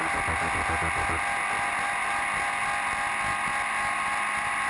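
Honda VF750C Magna motorcycle at steady road speed: loud, constant engine and wind rush picked up on the bike. A low rhythmic pulsing runs under it and stops about one and a half seconds in.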